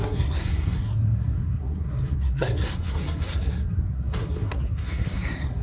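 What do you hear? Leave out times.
Large knife slicing through raw lamb liver on a wooden cutting board, the blade scraping and rubbing on the wood in several spells of short strokes, over a steady low rumble.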